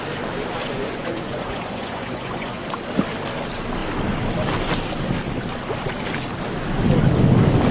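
Wind buffeting the microphone over the wash of the open sea. The wind gets louder about six and a half seconds in, and there is a single short knock near the middle.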